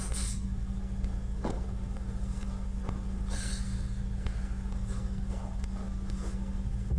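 Steady low hum, with a few short rushing noises and a single thump about six and a half seconds in.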